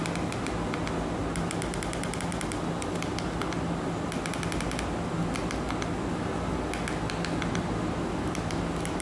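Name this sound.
clicks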